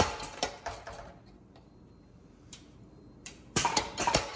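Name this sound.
power hammer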